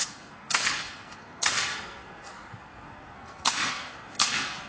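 Pneumatic nail gun firing six sharp shots at irregular intervals, each followed by a brief hiss of exhaust air, driving nails into a wooden fence's 2x4 rails.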